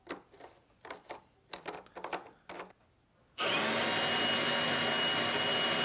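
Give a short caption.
A few faint clicks of plastic parts being handled.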